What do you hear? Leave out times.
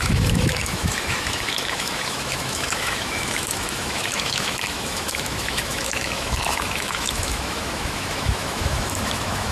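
Water pouring and trickling from a plastic watering can's spout onto potting compost in plant pots.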